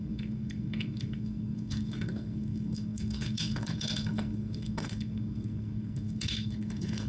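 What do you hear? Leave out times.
A snap-off utility knife blade cuts and shaves into a bar of translucent red soap, making irregular crisp clicks and crackles in short clusters.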